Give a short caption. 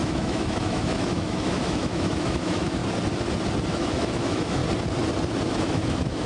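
Four Mercury 250 HO outboard motors on a 39-foot Midnight Express patrol boat running at high speed, a steady, even drone with rushing wind noise over it.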